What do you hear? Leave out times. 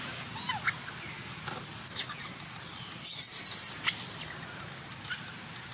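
Baby monkey squealing in high, wavering squeaks.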